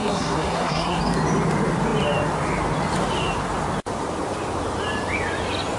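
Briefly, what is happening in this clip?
Several birds chirping and twittering over a steady background of outdoor noise.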